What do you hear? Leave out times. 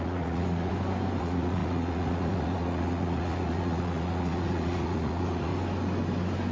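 Steady mechanical hum under an even rushing noise.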